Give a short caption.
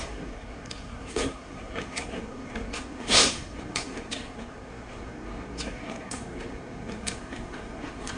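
Noodles slurped and chewed, with metal chopsticks clicking against a stainless steel bowl.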